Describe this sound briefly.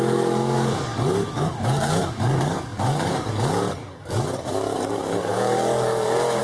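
Lifted mud truck's engine held at steady high revs as it churns through the mud pit.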